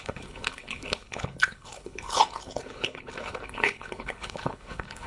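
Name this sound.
whipped cream can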